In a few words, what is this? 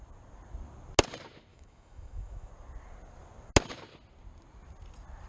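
rifle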